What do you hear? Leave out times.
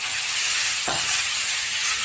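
Noodles and vegetables sizzling in oil in a granite-coated frying pan as they are stirred and tossed with a wooden spoon, a steady hiss with scattered knocks of the spoon against the pan.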